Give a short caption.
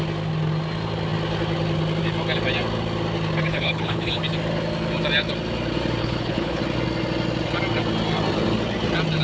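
Diesel engine of a heavily loaded semi-truck (about 55 tonnes) pulling steadily in first gear, heard inside the cab.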